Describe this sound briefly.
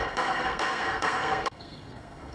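Hammering.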